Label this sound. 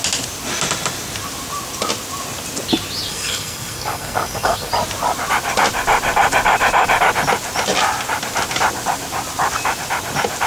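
dog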